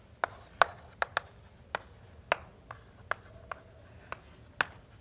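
Chalk writing on a chalkboard: a string of sharp, irregular taps and short scratches as letters are formed, about two a second.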